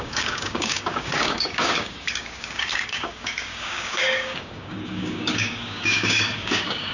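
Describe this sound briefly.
Irregular metallic clinks, clanks and knocks as a pole and gear are worked down a sewer manhole shaft, over a low steady hum.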